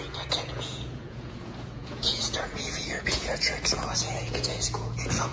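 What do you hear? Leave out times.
A person whispering in short breathy bursts, with no clear words, over a low steady hum.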